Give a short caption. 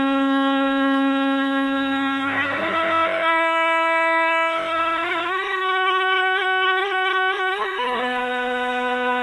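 Sonification of the millisecond pulsars in the star cluster 47 Tucanae.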